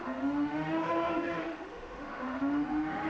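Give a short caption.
Cattle mooing repeatedly.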